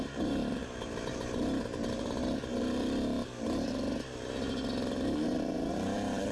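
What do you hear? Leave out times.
Kawasaki KX125 two-stroke dirt bike engine being ridden hard, revving up and falling back again and again as the throttle is opened and closed through the gears, with short dips where the throttle is chopped.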